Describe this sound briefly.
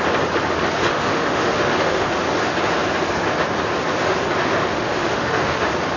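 Steady rushing of water churned by a tugboat's propeller wash, mixed with wind on the microphone.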